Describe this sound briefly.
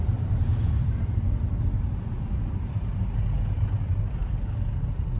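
Steady low rumble inside the cabin of a Hyundai Accent 1.5L four-cylinder car moving slowly in traffic: engine and road noise heard from within the car.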